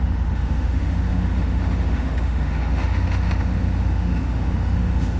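Steady low rumbling background noise with a faint continuous hum.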